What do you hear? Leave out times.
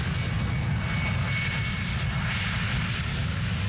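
Jet engines of an Airbus A320-family airliner running at high power as it rolls along the runway: a loud, steady jet noise with a faint high whine riding on top.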